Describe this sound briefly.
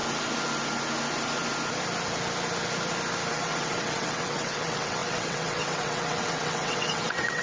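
Portable band sawmill running and sawing through a log: a steady blade hiss over a constant engine hum.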